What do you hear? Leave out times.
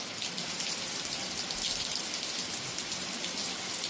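Steady rain falling: a constant even hiss, with frequent sharp ticks of individual drops striking close by.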